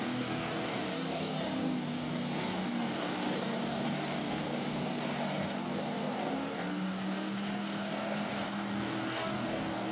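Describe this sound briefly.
Engine of a lifted Chevy mud truck running hard at high revs as it drives through a mud pit.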